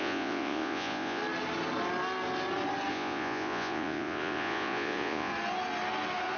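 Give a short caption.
Several winged lightning sprint cars racing together on a dirt oval, their engines running hard at high revs. The overlapping engine pitches glide up and down as the cars lift and accelerate through the turns.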